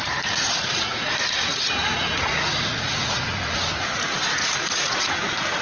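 Ripe palm fruit (palmyra/tal) having its dark skin peeled and torn away by hand: irregular crackling and tearing of the fibrous rind. A low hum runs underneath for a couple of seconds in the middle.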